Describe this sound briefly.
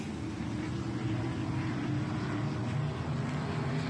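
A field of winged sprint cars racing on a dirt oval, their V8 engines revving together, the pitch rising and falling in slow waves as the pack goes down the straights and through the turns.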